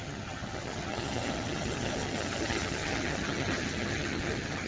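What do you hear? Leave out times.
Ocean surf washing and breaking over shoreline rocks in a steady wash, with wind buffeting the microphone.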